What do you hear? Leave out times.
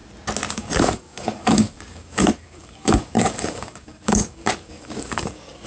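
Fluffy slime made with shaving cream being stretched and pulled apart by hand, giving irregular short sticky pops and crackles.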